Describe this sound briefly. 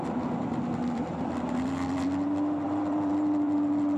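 Jet ski engine running at speed, a steady whining drone.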